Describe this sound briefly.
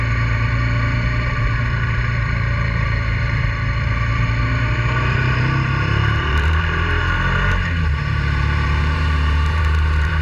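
Honda Transalp 650's V-twin engine running steadily under way.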